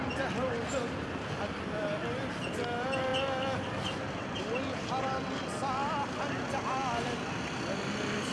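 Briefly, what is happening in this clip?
Steady din of a large crowd walking along a road.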